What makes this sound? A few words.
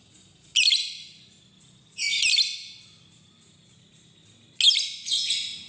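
lovebird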